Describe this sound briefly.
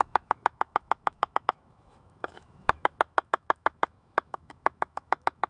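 Knife chopping fresh herbs on a wooden chopping board.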